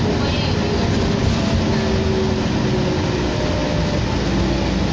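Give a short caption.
Interior of a 2004 New Flyer D40LF diesel city bus underway.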